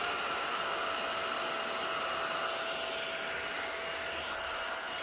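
Cuckoo PowerClone cordless stick vacuum running: a steady rushing motor noise with a thin whine through it.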